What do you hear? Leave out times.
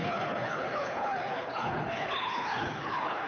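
A basketball being dribbled on a hardwood gym floor, a series of sharp bounces echoing in the large hall, over the voices of spectators.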